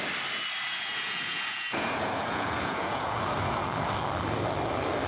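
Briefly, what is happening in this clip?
F-35A Lightning II fighter jet engine, a Pratt & Whitney F135 turbofan, running at high power as the jet takes off and passes.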